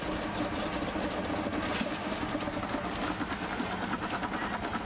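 An engine running steadily amid dense, busy street noise.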